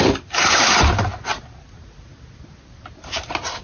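A VHS tape being handled and slid partly out of its cardboard slipcover sleeve. There are a couple of sharp knocks as it is picked up, then about a second of rustling scrape, and a few faint clicks near the end.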